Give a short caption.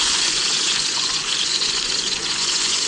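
Chicken pieces sizzling over an open campfire: a steady hiss.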